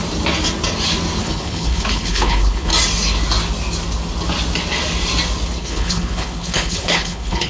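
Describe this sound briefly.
Metal spoon stirring and scraping raw rice through fried bacon and sausage in a stainless steel pot.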